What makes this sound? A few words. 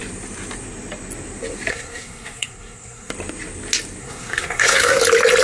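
pouring water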